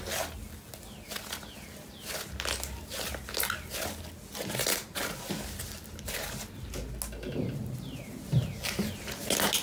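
Hands squishing, pressing and stretching a soft cloud-cream clay slime, giving irregular sticky pops and crackles.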